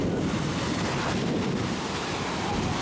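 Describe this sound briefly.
Sea surf breaking and washing up over a gravelly shore, a steady loud rush, with wind rumbling on the microphone.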